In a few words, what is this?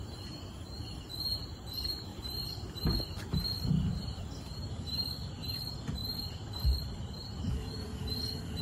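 cricket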